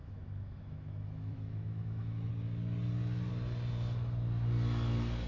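A motor vehicle's engine, a steady hum that grows louder over several seconds and swells with a rush of noise about four seconds in, then falls to a lower pitch near the end, like a vehicle passing close by on the road.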